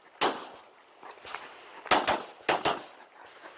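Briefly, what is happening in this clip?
Semi-automatic pistol fired through a USPSA stage, with sharp shots mostly in quick pairs and short gaps between groups, about thirty shots in all.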